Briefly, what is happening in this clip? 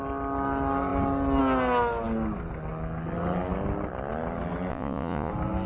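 Radio-controlled aerobatic model airplane's engine and propeller, the pitch rising and falling as the plane swoops past and throttles through its manoeuvres.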